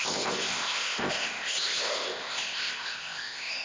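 Electric motors of R/C monster trucks whining, rising in pitch several times as the trucks accelerate, with a couple of sharp knocks from the trucks hitting the ramps and floor.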